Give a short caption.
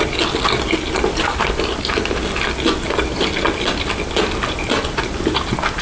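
Pizza being bitten and chewed close to the microphone: a quiet, irregular run of small mouth clicks and crunches.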